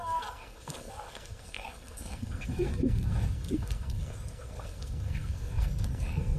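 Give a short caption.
Footfalls of people and a pack of dogs walking on a paved road, with a low rumble of movement and a few brief high-pitched calls now and then.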